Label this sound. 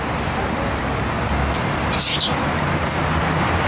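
animals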